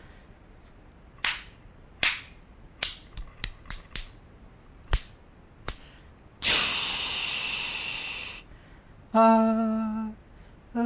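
Hand claps recorded for a snare sample: about nine sharp claps, some in quick succession. They are followed by a hiss lasting about two seconds, then two held hummed notes near the end.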